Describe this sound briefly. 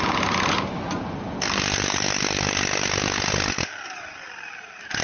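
Loud power-tool noise in several clips that start and stop abruptly.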